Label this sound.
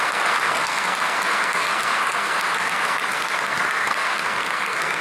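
applause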